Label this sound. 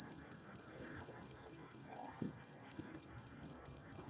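insect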